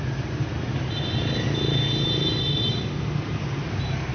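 Motorbike traffic running past as a steady low rumble. From about a second in, a high steady whine sounds for about two seconds.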